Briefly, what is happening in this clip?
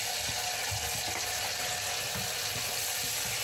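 Paneer cubes dropping into hot oil in a kadai and frying with a steady, even sizzle.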